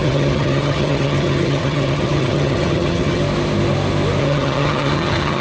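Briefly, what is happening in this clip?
Ferrari 599 SA Aperta's V12 engine idling steadily.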